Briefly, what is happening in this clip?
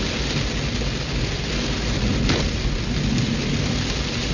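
Heavy rain hitting the roof and windshield of a moving car, heard from inside the cabin, over a steady low rumble of tyres and engine on the wet road.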